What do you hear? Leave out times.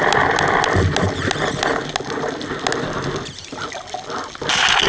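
Muffled water rushing and bubbling heard through an underwater camera housing as a freediver moves after a speargun shot, with scattered clicks and knocks.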